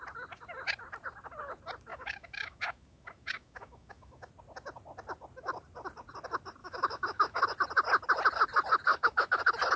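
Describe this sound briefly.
Chukar partridges calling.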